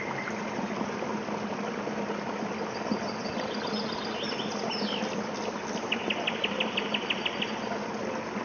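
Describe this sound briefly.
Steady rush of flowing water, with wild songbirds calling over it.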